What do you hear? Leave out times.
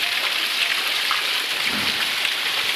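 Heavy rain pouring steadily onto a flooded stone-paved street, a dense even hiss of drops on stone and standing water.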